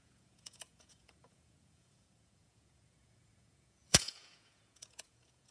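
Diana Outlaw .22 PCP air rifle firing one shot about three and a half seconds in: a sharp crack with a short ring-off. Pairs of soft clicks near the start and just after the shot are the side lever being worked to cycle the next pellet from the magazine.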